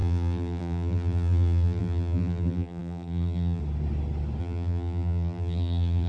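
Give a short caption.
Bangladesh Railway intercity passenger train rolling past close by: a steady low rumble with wheels clicking over rail joints.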